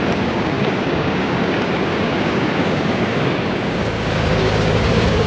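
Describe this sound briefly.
A steady rushing hiss.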